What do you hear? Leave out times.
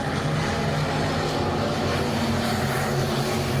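Pack of USRA B-Modified dirt-track race cars' V8 engines running together at racing speed, a loud, steady mix of several engines overlapping.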